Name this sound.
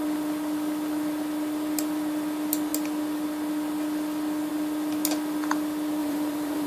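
laptop touchpad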